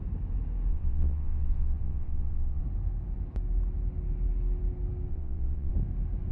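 A low, steady drone from a large departing container ship mixed with wind rumbling on the microphone, and a faint steady hum running through it. There is one brief click a little past halfway.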